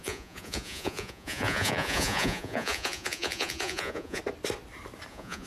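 Hands handling cardboard product boxes, with quick sharp clicks, taps and rustles of the packaging. The sounds thin out and grow faint over the last second or two.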